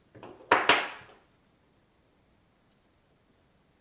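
Metal hand tool put down on a wooden workbench: two quick knocks less than a second in, after a short soft rustle, ringing out briefly.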